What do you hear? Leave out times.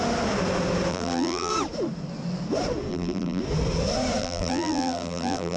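FPV racing quadcopter's brushless motors and propellers whining, pitch swinging up and down with the throttle through fast turns.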